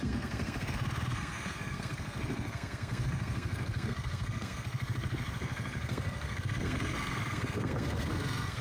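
Honda Rebel cruiser motorcycle's engine running at low speed with a quick, even pulse as it is ridden slowly through a start-and-stop practice run, briefly louder near the end.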